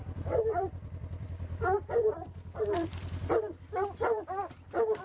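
Treeing walker coonhounds barking repeatedly, a few barks a second, with a short break about half a second in. A steady low engine hum runs underneath.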